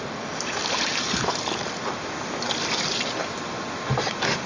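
A steady hiss of outdoor background noise with a few light knocks and rustles, the clearest about four seconds in and near the end, as hands handle a muddy plastic pond skimmer box.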